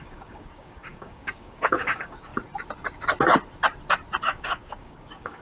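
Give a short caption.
A tennis rally: sharp knocks of rackets striking the ball and of the ball bouncing on the court, irregularly spaced.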